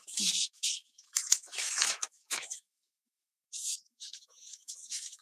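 Black lace trim and paper being handled, in several short scratchy rustles that come in two spells with a short pause between them.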